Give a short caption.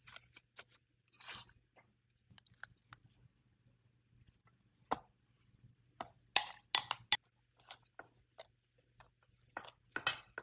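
Food-preparation handling sounds: scattered sharp clicks and taps.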